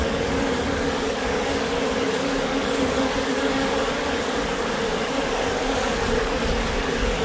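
A colony of Africanized honey bees buzzing in a steady hum around a hive box as they are moved into it out of a tire.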